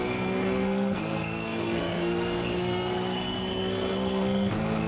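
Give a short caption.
Porsche 997 GT3 Cup race car's flat-six engine heard from inside the cockpit at racing speed, its pitch climbing hard through the revs and dropping back at each upshift, with lifts and downshifts for the corners. A high whine rises and falls with the car's speed over the engine note.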